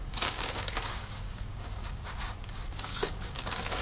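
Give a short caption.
Paper takeout bag and foil sandwich wrapper rustling and crinkling as the food is taken out, in irregular crackling bursts.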